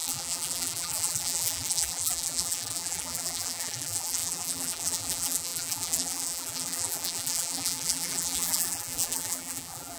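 Sfenj dough ring deep-frying in hot oil in a frying pan: a steady sizzle and crackle of bubbling oil, easing off about nine and a half seconds in.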